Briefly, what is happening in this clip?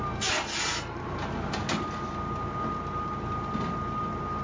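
PTO-driven saw bench's 550 mm circular blade spinning with a steady high whine over a tractor engine running steadily.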